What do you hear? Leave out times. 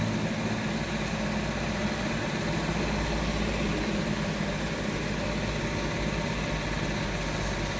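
Road traffic: engines of passing vehicles going by in a steady stream.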